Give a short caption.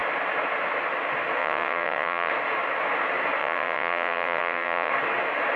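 Medium-wave radio receiver giving out a steady hiss of noise, band-limited to below about 4 kHz, with no programme audible.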